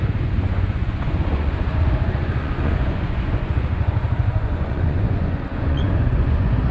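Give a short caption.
Royal Enfield Bullet single-cylinder motorcycle engine running steadily while riding up a rough mountain road past lorries.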